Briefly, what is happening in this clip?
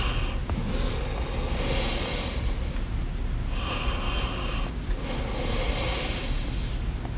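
A person breathing slowly and faintly close to a microphone.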